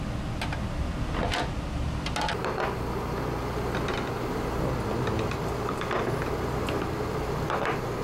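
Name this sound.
dishes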